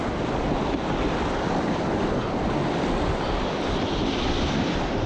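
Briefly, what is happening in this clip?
Loud, steady rush of whitewater from a river rapid as a packraft runs through it, with wind buffeting the microphone.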